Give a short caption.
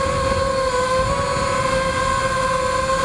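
Armattan Chameleon FPV quadcopter's brushless motors and propellers whining at a steady pitch.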